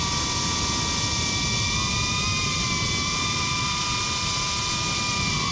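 FPV quadcopter's brushless motors and propellers whining steadily at a high pitch, heard from its onboard camera, with a slight rise in pitch near the end.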